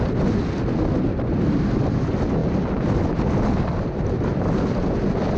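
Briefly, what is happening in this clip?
Strong wind buffeting the camera's microphone: a loud, steady rumble.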